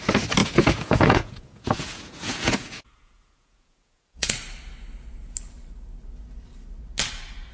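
A pencil being shaved with a utility knife blade: a quick run of short scraping strokes, then a few more. After a pause come a couple of sharp knocks and a small click.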